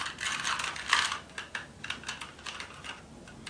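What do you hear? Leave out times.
2x2 Rubik's cube being turned by hand.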